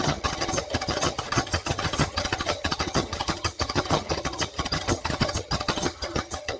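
A drum ensemble playing a fast, dense rhythm: a rapid stream of sharp strikes, several to the second, with short pitched drum notes among them.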